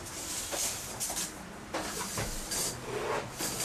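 Steel tape measure being pulled out and handled, its blade sliding and rattling in several short hissy bursts, with light rubbing and scuffing.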